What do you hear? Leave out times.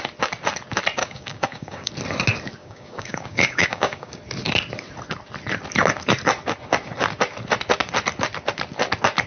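Close-miked chewing and crunching of chalk lumps coated in wet clay paste: a continuous run of sharp, crackly crunches.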